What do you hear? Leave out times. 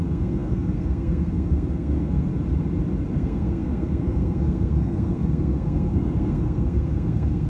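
Steady low rumble of a Boeing 737-800 heard from inside the passenger cabin.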